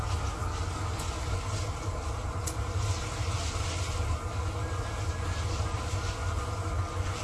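Gas burner under a kettle-corn kettle running with a steady low rumble. Over it comes a steady hiss and a few faint pops from the corn as it is stirred.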